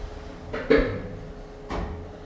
Tuwima, Łódź, Polska - passenger lift @ Tuwima 40
passenger lif @ Tuwima 40